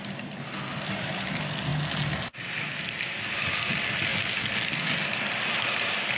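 Model train with double-deck coaches rolling along the layout's track: a steady hiss of wheels on rails over a low hum. The sound drops out for an instant about two seconds in, then runs on a little louder as the coaches pass close by.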